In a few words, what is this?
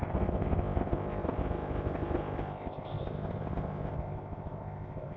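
go-kart engine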